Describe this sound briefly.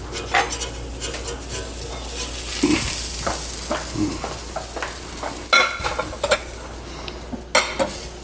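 Metal spatula scraping and clinking on a hot stovetop as a piece of cooked sea bass is lifted off, over a faint sizzle.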